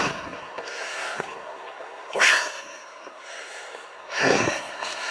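A walking hiker breathing hard close to the microphone: three loud breaths about two seconds apart, each a noisy rush with a low rumble, over a faint steady hiss.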